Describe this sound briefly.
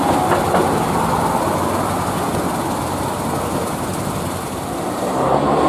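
Iyotetsu streetcars: a red 5000-series low-floor tram's electric motors whine as it draws past.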